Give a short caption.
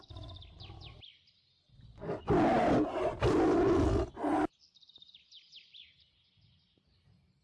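Loud animal roars in three runs of short growling pulses.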